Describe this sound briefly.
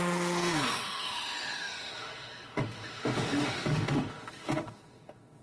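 Ego electric zero-turn mower running with a steady motor whine.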